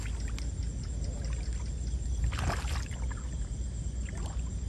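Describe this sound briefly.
Hands sloshing and splashing in shallow floodwater while clearing a blocked street drain.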